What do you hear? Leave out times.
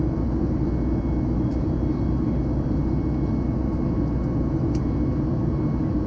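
Steady cabin noise of a Boeing 737 MAX climbing out, heard from a window seat over the wing: a deep rumble of airflow and its CFM LEAP-1B engines, with a faint steady whine above it.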